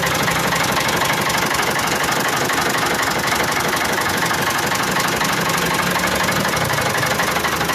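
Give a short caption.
Ford 4600 tractor's three-cylinder diesel engine idling steadily.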